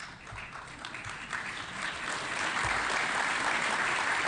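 Audience applause, starting as scattered claps and swelling to full, steady applause about one and a half seconds in.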